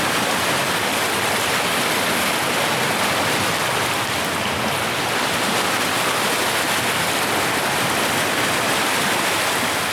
Ashbridges Bay Park, Toronto, ON, Canada - WLD 2018: Ashbridges Bay Park 2
Slightly larger waves than Ashbridges Bay Park 1, on rocks.